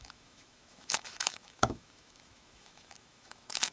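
Foil trading-card pack crinkling and tearing in short bursts as it is handled and opened, with a single knock about two seconds in.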